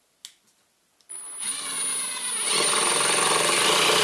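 Hydraulic impact driver sinking a Reisser Cutter self-countersinking screw into a wooden board. After a brief click, the driver starts about a second in and runs steadily with a high whine, getting louder about halfway through.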